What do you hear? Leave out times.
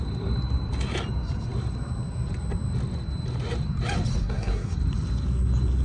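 Scale RC rock crawler with a brushed 540 motor driving over rough ground: a steady low rumble from the drivetrain.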